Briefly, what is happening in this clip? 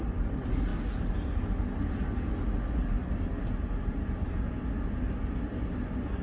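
Market-Frankford Line elevated train running on its track, heard from inside the car.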